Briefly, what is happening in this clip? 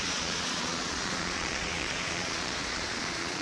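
Steady hiss of heavy rain, with vehicles passing on a wet highway, their tyre noise rising and falling.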